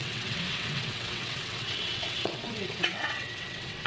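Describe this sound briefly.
Paniyaram batter sizzling steadily as spoonfuls drop into the hot oil in the wells of a kuzhi paniyaram pan.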